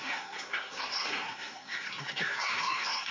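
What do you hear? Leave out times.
Baby laughing in repeated bursts of giggles.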